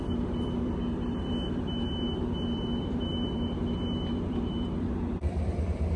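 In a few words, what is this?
diesel locomotive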